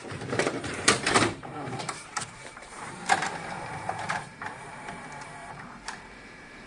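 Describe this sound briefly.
Sony DA Pro 4 Head VHS video cassette recorder's tape mechanism clicking and clattering as it loads and threads a cassette.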